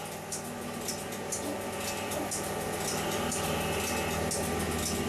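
Steady electrical hum and buzz from running bench test equipment, with faint sharp ticks about twice a second. A deeper hum grows louder about three seconds in.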